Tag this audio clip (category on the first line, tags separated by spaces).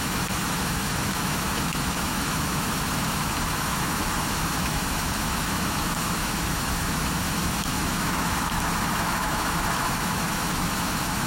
Soundscapes > Nature
raspberry-pi soundscape